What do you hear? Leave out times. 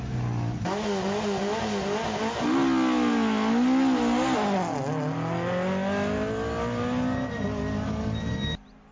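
Rally car engines, a Mk2 Ford Escort among them, revving hard and accelerating, the pitch climbing and dropping again as they change up through the gears.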